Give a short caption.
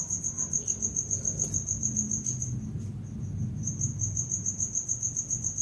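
A cricket chirping steadily in a fast, even pulsing trill.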